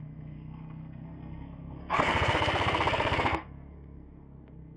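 Airsoft electric rifle firing one full-auto burst of about a second and a half, rapid evenly spaced shots, very loud and close.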